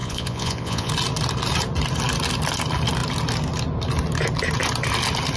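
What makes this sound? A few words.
plastic packaging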